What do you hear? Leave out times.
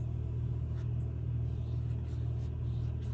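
Loaded paintbrush stroking oil paint onto a stretched canvas, a run of short soft scratchy strokes, over a steady low hum.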